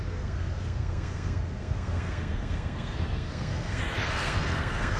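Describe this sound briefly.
Jet airliner climbing after takeoff.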